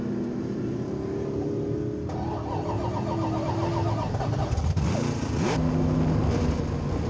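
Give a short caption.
A B-Mod dirt track race car's V8 engine at racing speed, heard from inside the cockpit. Its pitch repeatedly climbs and dips as the throttle goes on and off.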